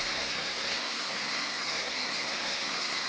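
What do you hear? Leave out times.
Curug Cijalu waterfall's falling water rushing as a steady, even noise.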